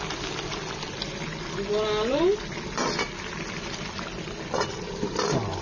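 Chicken pieces frying in a steel kadhai with a steady low sizzle, with a spatula clattering against the pan. Near the end a sharp metal clank rings briefly as the steel lid is set on the kadhai.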